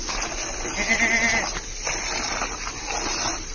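A goat bleats once, a short wavering call about half a second in, over the steady hiss of milk squirting from a goat's teats into a steel pail during hand-milking.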